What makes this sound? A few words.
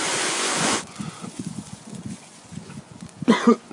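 blowing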